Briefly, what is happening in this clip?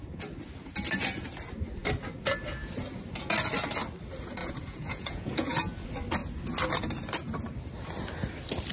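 Metal camp cookware clattering: a metal grill stand and a mess tin being handled and set down, a string of irregular clinks and knocks.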